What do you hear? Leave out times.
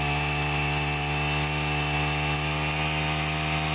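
Honda four-stroke brush cutter engine running.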